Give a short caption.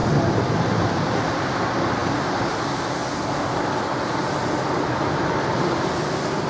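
Historic trams running on street track: a steady rumble of steel wheels on rail.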